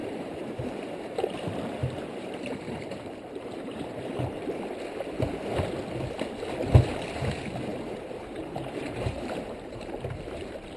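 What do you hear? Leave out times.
Creek water rushing through a shallow riffle past a kayak's bow, with frequent sharp splashes and slaps of water against the hull.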